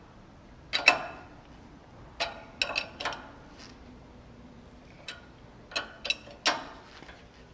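Steel wrench clicking and clinking on the ball-stud nut of a drag link end as the nut is tightened a bit at a time, with the wrench taken off and refitted between turns. About ten sharp metallic clicks at irregular spacing; the loudest come about a second in and near the end.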